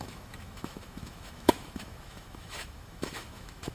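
Tennis rally: a racket strikes the ball with one loud, sharp pop a little under halfway in, followed by fainter pops of ball bounces and a distant racket hit later on.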